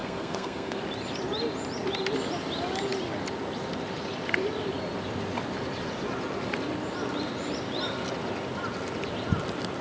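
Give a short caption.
Small birds chirping in short high calls now and then over steady background noise, with faint distant voices and a few light clicks.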